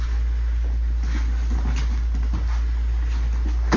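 Two people sparring on foam mats: light shuffling steps and faint knocks, then one sharp thud just before the end as a kick lands. A steady low hum runs underneath.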